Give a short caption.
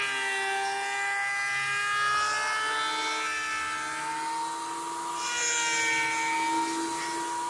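Ridgid thickness planer running, its motor and cutterhead whining steadily while planing thick old boards.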